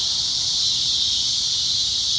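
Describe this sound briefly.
Steady, unchanging high-pitched hiss with a faint low rumble underneath.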